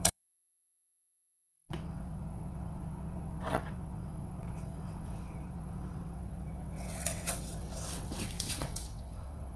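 Steady low electrical hum with a few faint small clicks of a hex key and hands working the screw of the printer's SuperPINDA probe holder. A sharp click near the start is followed by a second and a half of dead silence.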